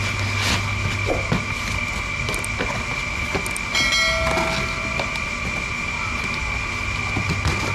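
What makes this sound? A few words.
packaging handling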